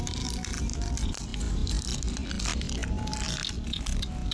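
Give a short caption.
A plastic cracker packet crinkling and crackling in a hand as crackers are pulled out, with puppies crunching on the crackers.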